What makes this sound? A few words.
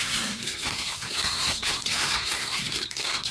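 paper wrapper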